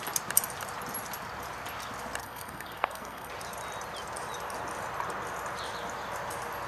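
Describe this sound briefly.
A horse's hoofbeats on arena sand at a slow gait.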